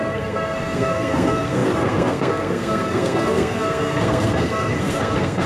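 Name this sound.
train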